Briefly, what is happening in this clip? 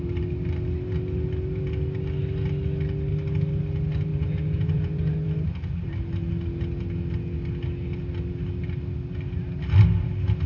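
Car engines idling in the staging lane as a steady low drone.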